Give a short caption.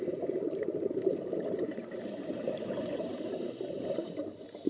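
Scuba diver breathing through a regulator, heard underwater.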